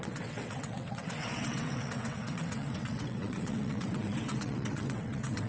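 A vehicle engine running steadily at low speed, with many sharp, irregular clicks over it.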